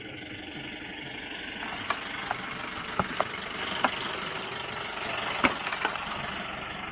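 Steady engine-like rumble in the background, with a handful of short sharp clicks and taps from clutch parts and their cardboard box being handled, the loudest a little before six seconds in.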